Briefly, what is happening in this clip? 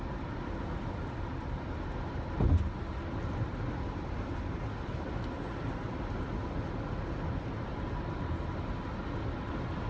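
Steady road and engine noise heard from inside a car's cabin while it drives at highway speed, a continuous low rumble.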